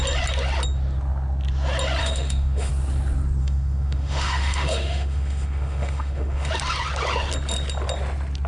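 Spinning reel being cranked in spurts to bring in a hooked fish: five short bursts of scraping, clicking reel noise, roughly every two seconds, over a steady low rumble.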